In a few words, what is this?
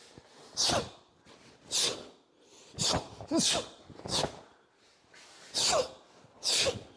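breath exhalation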